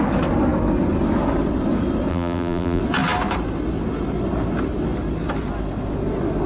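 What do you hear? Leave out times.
JCB 3DX backhoe loader's diesel engine running under load as the backhoe swings and digs.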